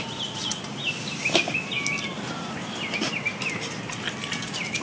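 A husky lapping and mouthing in a metal-lined water dish, faint wet clicks and splashes as it fishes out soaked cat food. Repeated high, wavering chirps run alongside.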